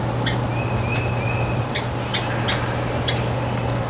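Small bird calls: a scatter of short, sharp chips and a few thin, high whistled notes about a second in, over a steady low hum.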